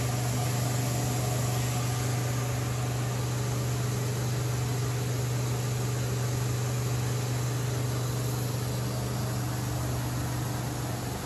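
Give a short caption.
PP/PE film recycling and pelletizing line running: a steady, loud machinery hum from its electric motors over a constant mechanical noise.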